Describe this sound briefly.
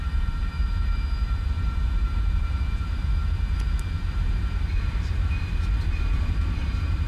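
Two EMD SD40-2 diesel locomotives approaching with a deep, steady rumble that grows slowly louder.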